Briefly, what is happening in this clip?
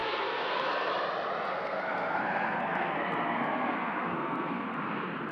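Canadair CT-114 Tutor jets' turbojet engines passing overhead.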